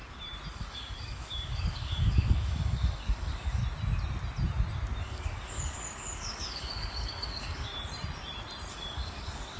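Birds singing: short high chirps throughout, a quick descending run of notes about six seconds in, then a brief trill. Under them a low rumble of wind on the microphone, strongest in the first half.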